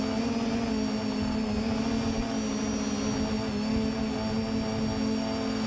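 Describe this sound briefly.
TBS Discovery quadcopter's brushless motors and propellers buzzing steadily as it flies, the pitch wavering slightly with throttle and dipping briefly late on. Wind rushes over the onboard camera's microphone underneath.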